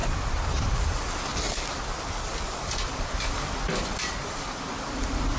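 Scattered light clinks and knocks of a metal stove chimney pipe being fitted and adjusted in a canvas tent's stove jack, a few with a short metallic ring, the sharpest about three and a half seconds in.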